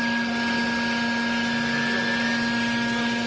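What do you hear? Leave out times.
Small vertical hydraulic baler's electric motor and hydraulic pump running steadily under load, a steady whine over a hiss, as the ram compresses used clothing into a bale.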